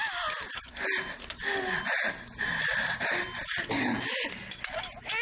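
A woman in labour crying out in pain as she pushes. A loud falling cry comes at the start, followed by gasping and strained breathing.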